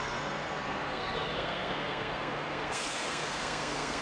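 Steady, loud vehicle rumble. A sudden hiss of released compressed air, like an air brake, starts about three seconds in and carries on.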